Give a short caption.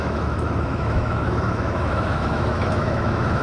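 Pile-driving crane's engine running steadily.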